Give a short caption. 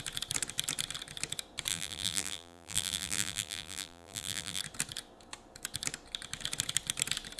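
Fast typing on a custom 65% mechanical keyboard with a cast clear-resin case, a carbon fiber plate and unlubed Punchy black switches (all-milky-housing Gateron linears). It is a rapid stream of key clacks with a few brief pauses, and the housings give it a sound the owner calls tinny.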